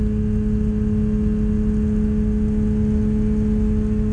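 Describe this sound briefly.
Kitfox light aircraft's engine and propeller running steadily in flight, heard from inside the cockpit.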